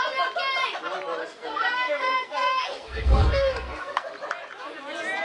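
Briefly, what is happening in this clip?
Overlapping voices of footballers and onlookers calling and chattering around the pitch, several at once.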